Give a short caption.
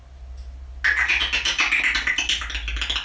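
African grey parrot vocalizing.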